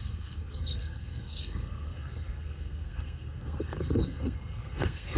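Small birds chirping over a steady low rumble, with a few short knocks near the end, the sharpest about five seconds in.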